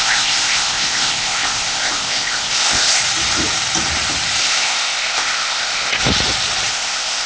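Onion and spice masala sizzling in hot oil in a metal kadai while being stirred and fried down with a metal spatula. A few light scrapes, then a sharp clink of the spatula against the pan about six seconds in.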